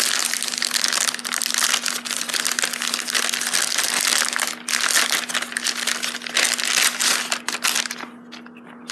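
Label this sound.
packaging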